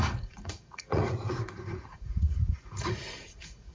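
Glass jars being handled on a stainless-steel kitchen scale under a honey tank's gate: a few knocks and scrapes of glass on metal as the filled jar of honey is moved off and an empty jar slid into place. The sharpest knocks come right at the start and about a second in, with a duller rumble of sliding near the end.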